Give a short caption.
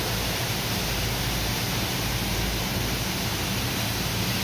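High-pressure water jets from hoses spraying onto a heap of sand, washing it into slurry: a steady rushing hiss. Underneath runs a steady low machine drone.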